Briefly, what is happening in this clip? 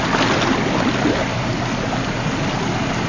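Car ferry under way across the water: a low, steady engine hum mixed with wind on the microphone and the wash of waves. The hiss swells a few times.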